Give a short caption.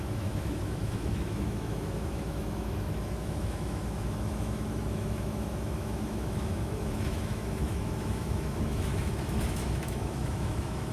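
City transit bus running on the road, heard from inside the passenger cabin.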